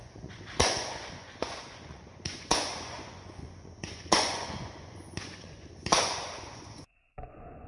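Aerial fireworks bursting: a string of sharp bangs roughly one a second, each trailing off in echo, with smaller pops between them. About seven seconds in the bangs cut off abruptly, leaving a fainter, muffled noise.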